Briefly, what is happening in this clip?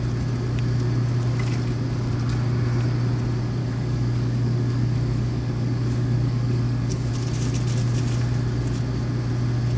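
A steady low hum, with faint scattered ticks.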